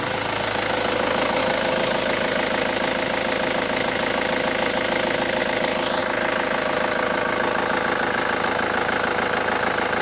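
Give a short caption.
Ford Transit 2.0 Duratorq DI four-cylinder turbo-diesel (code D3FA) idling steadily.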